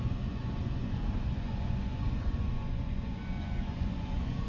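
Steady low road and engine rumble inside the cabin of a moving passenger van.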